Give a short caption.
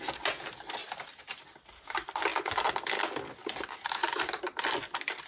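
Fingernails picking and scratching at a cardboard advent calendar door, a run of small irregular clicks and scrapes as the stiff door is pried open.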